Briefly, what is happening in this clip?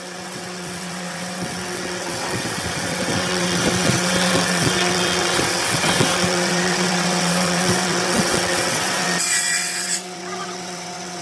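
Woodworking spindle moulder running, its spinning cutter head machining a wooden board as it is pushed past.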